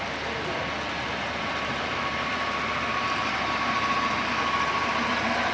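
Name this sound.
model train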